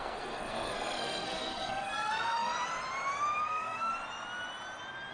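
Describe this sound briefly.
NIO 333 Gen3 Formula E car's electric drivetrain whining as it accelerates, a high whine that climbs steadily in pitch.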